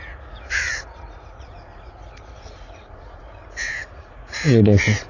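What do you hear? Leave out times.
A bird calling outdoors.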